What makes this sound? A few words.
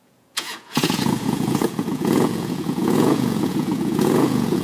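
motorcycle engine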